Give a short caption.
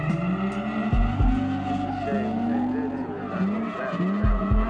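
Nissan 350Z drift car's V6 engine revving up and down over and over while the tyres squeal in a sustained slide, with repeated low thumps.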